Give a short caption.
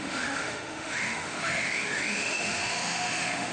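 Radio-controlled drift cars sliding through a corner, their hard tyres squealing in several drawn-out squeals.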